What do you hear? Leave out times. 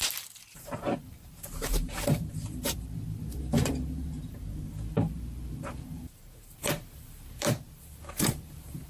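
Slime with water beads being squeezed and stretched by hand: a string of sharp pops and clicks with crackling in between.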